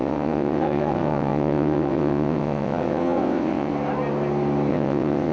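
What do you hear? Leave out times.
Steady engine drone made of several held tones, heard from inside a vehicle cabin, with people talking over it.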